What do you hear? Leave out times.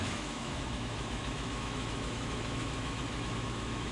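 Polaris Axys 800 snowmobile's two-stroke twin, fitted with an SLP single pipe and the stock silencer, running on an engine dyno. It runs roughly at low revs.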